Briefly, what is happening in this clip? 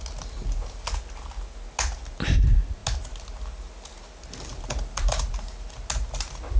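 Typing on a computer keyboard: irregular runs of key clicks as code is entered.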